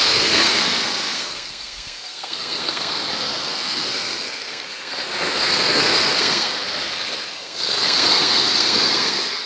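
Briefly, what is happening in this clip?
Sea waves surging and washing.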